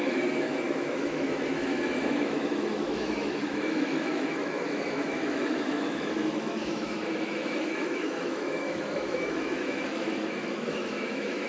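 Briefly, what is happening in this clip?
Kirby G5 upright vacuum cleaner running steadily with its carpet shampoo system attached, a continuous motor noise with a faint high whine on top and gentle swells in level.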